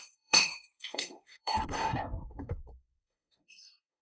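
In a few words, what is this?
sledgehammer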